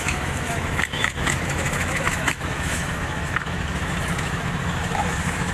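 Steady street traffic noise with vehicle engines running, a constant low rumble, and voices in the background.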